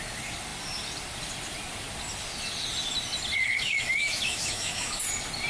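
Birds chirping over faint outdoor background noise, with a quick run of high chirps about two and a half to three and a half seconds in.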